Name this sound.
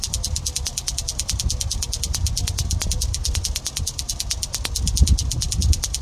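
clackers toy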